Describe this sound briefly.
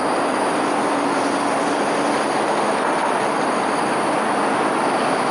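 Steady, unchanging rushing background noise of an urban evening, with a faint continuous high-pitched hum over it.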